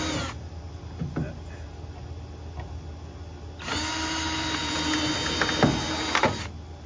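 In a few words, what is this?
cordless drill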